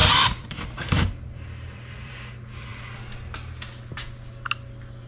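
A power drill boring a large 3.5-inch hole saw through the wall runs under load and stops suddenly about three-quarters of half a second in. It is followed by a knock about half a second later and faint scraping and clicking over a low steady hum.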